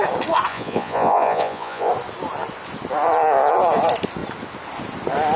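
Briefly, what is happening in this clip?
German shepherd barking in agitation during bite work, mixed with a man's wordless shouts.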